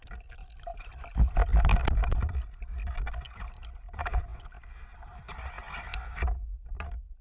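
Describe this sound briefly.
Muffled underwater noise of water churning around a speargun-mounted camera, with scattered knocks and clicks from the diver handling the speargun and a caught fish.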